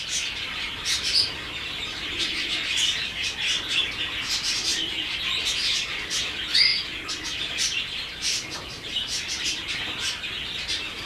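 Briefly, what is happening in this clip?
Young budgerigar chattering and warbling without pause: a stream of soft chirps, short rising whistles and sharp clicks.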